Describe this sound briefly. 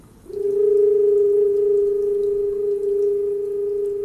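Slow solo notes on a small wind instrument held cupped at the mouth.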